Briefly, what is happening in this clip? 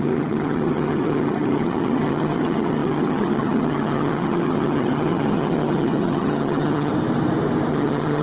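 Rail cars rolling slowly past on steel wheels, a steady loud rumble: the Kasgro caboose and the many-axled Schnabel car KRL 3600.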